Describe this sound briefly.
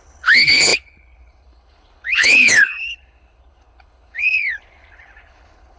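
Parrots calling: repeated short whistles that rise and fall in pitch, broken by about six loud, harsh shrieks in the first two-thirds.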